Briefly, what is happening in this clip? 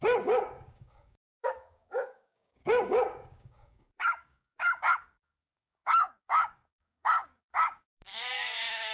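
Short animal calls.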